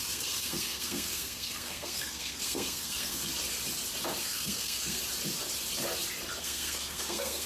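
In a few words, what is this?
water tap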